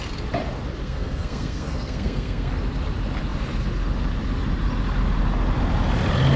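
Road vehicle engine growing steadily louder as it approaches, with a steady engine note coming in near the end, over low wind rumble on the microphone.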